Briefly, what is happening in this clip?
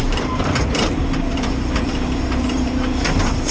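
Side-loader garbage truck's engine running steadily.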